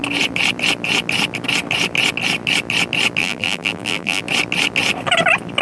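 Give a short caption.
StewMac fret-beveling file rasping in rapid, even strokes along the ends of stainless steel frets on a maple guitar neck.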